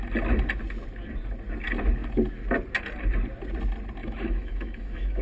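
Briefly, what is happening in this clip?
Choppy water splashing and slapping against a moving boat's hull in irregular thumps, over a steady low wind rumble on the microphone.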